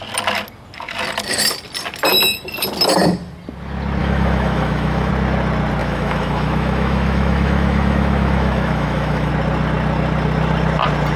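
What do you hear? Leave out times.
An engine idling steadily.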